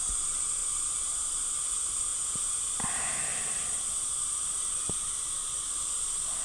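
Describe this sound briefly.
Dental saliva ejector suction hissing steadily.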